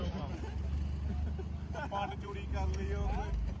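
Steady low drone of the vehicle hauling the trolley, with road noise as it rolls along, and men's voices chatting over it in the second half.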